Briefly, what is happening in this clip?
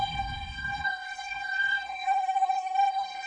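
Federal Signal 2001-130 rotating outdoor warning siren sounding a steady tone for a tornado warning, holding one pitch while its loudness slowly swells and fades.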